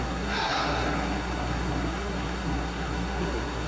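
Steady electrical mains hum in the sound system, with one short breath from the preacher about half a second in.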